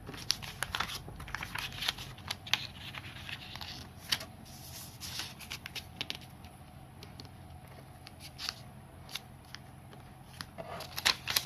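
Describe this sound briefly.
Origami paper being folded by hand and its creases pressed flat with the fingers.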